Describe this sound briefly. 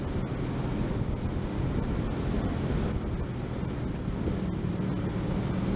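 A vehicle engine running steadily at low revs under a dense rushing noise, with no break.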